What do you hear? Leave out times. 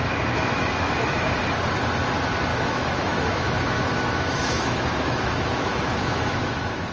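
Steady rumble of street traffic and engines.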